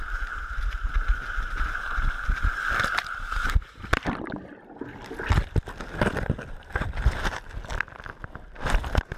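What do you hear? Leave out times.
Body sliding down a wet plastic-sheet water slide: a steady rushing hiss.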